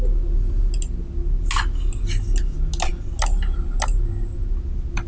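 Computer mouse clicks: single clicks spread out, then a quick run of three near the end, over a faint steady hum.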